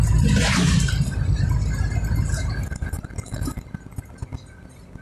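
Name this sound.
vehicle engine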